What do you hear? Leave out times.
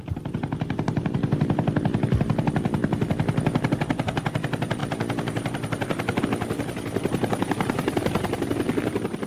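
Audience applauding.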